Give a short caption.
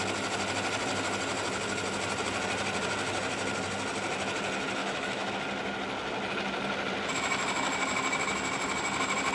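Kearney & Trecker 2HL milling machine with its universal head running a solid carbide end mill across cast iron pads.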